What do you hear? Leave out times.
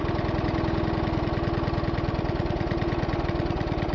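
Briggs & Stratton single-cylinder engine on a Bolens Mulcher push mower running steadily on kerosene after a warm start.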